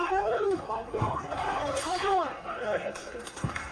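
Several men shouting over one another from ringside, with crowd noise behind. About two seconds in a brief high ringing tone sounds. In the last second the voices fade and sharp claps take over.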